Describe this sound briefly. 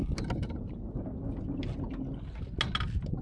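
Small waves lapping and slapping against the side of a small fishing boat on choppy open water, with wind rumbling on the microphone. Scattered sharp slaps or knocks come through.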